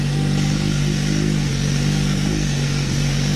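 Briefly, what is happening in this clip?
A 2023 Suzuki GSX-R1000R's inline-four engine idling steadily through a full titanium M4 Street Slayer exhaust with a carbon-fibre can, just after being fired up.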